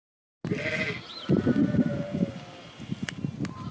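Sheep at a gate: bleating, with rapid crunching of guinea pig crunch pellets being chewed, and a short bird chirp, all starting about half a second in after silence.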